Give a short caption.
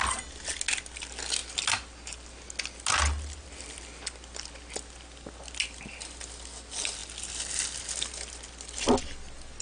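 A person eating close to the microphone: chewing and crunching on crispy glazed fried chicken, with scattered sharp clicks and a few short crinkling rustles.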